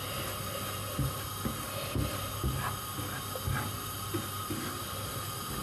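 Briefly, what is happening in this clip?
Silicone spatula stirring and scraping a dry mix of fine semolina, milk powder and coconut as it dry-toasts in a non-stick frying pan, with soft irregular knocks against the pan. A steady faint hum runs underneath.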